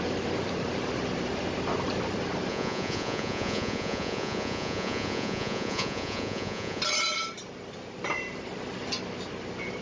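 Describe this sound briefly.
Drilling rig floor machinery running with a steady drone, broken by sharp metallic clanks of tools and drill pipe.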